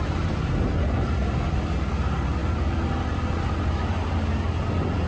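Steady low rumble of a vehicle driving through a road tunnel: engine and road noise, with no break or change.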